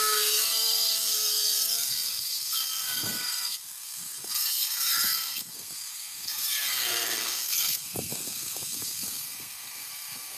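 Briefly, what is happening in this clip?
Angle grinder with a cutting disc slicing through the rusted steel sliding-door sill of a VW T4 van. Its whine rises and falls in pitch as the disc bites, with several brief breaks where the cut pauses.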